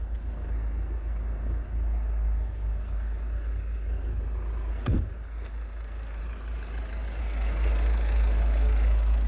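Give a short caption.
Renault 2.0 dCi M9R four-cylinder turbodiesel idling steadily, heard close over the open engine bay.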